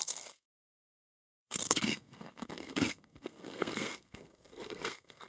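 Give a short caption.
Potato chip crunched in the mouth: a short, dense crackly burst.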